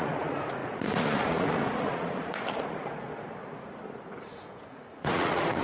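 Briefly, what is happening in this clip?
Ponte Fireworks' aerial shells bursting overhead.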